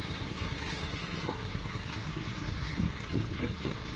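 A vehicle engine idling steadily with a low, pulsing rumble. A couple of short squeaks and a few low knocks come through it about halfway in.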